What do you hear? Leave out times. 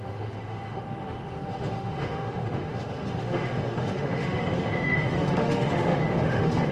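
Adelaide H-class electric tram approaching and passing close, growing steadily louder, with a steady whine and wheels clicking over the rails.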